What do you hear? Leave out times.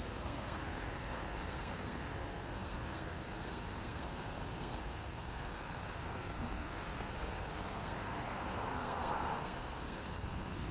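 A steady, unbroken chorus of insects, high in pitch, over a faint low rumble.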